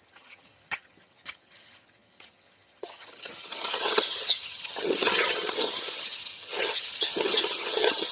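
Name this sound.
frying pan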